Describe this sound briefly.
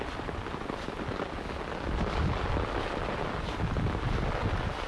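Heavy downpour falling steadily on a lawn, a dense even hiss of rain.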